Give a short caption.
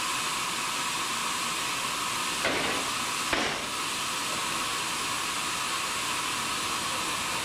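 Garratt steam locomotive No. 87 hissing steadily as steam escapes.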